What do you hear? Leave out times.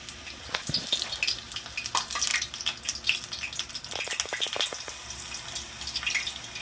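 Battered potato wedges deep-frying in hot oil in a skillet, a dense sizzle and crackle.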